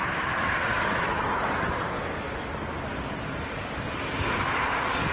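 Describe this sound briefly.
Jet engines of an AnadoluJet Boeing 737 landing and rolling out along the runway.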